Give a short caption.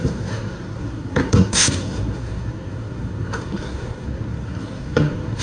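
Scattered short knocks and clicks, some in quick pairs, over a low steady room hum: a phone being handled and moved while it records.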